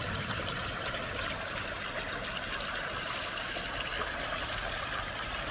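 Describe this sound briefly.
Shallow mountain stream flowing and trickling over smooth bedrock, a steady babble of water.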